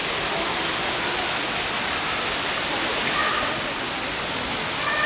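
Steady rush of running water, with short, high chirps from small birds over it, a few in the middle and more near the end.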